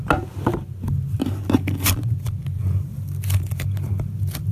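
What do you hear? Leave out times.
Fingers squeezing and kneading butter slime.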